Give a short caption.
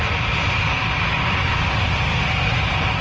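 Airbus A320 jet engines running at taxi power: a steady jet whine and hiss over a low rumble.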